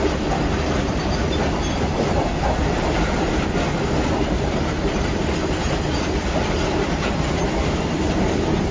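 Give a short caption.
BOXN open freight wagons rolling past at speed close by, their steel wheels rumbling and clattering on the rails in a steady loud roar.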